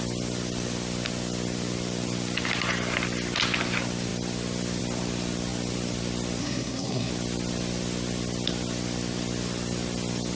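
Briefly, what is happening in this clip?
Toy blocks clicking and knocking against each other as they are stacked and handled.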